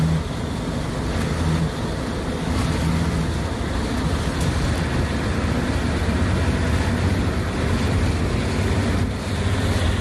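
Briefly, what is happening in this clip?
A bus engine running with road noise, heard from inside the cab as the bus drives along.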